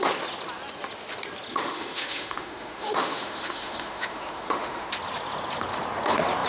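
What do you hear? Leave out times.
Tennis rally on a hard court.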